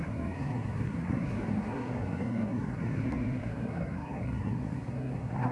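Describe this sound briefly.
Sumitomo hydraulic excavator's diesel engine running steadily under load as it digs dry soil and loads a crawler dump carrier, with a faint steady whine above the engine note.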